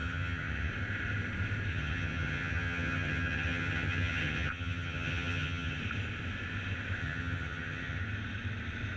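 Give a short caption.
ATV engine running steadily as the quad is ridden along a dirt trail, heard from the rider's own machine. There are a few short clicks.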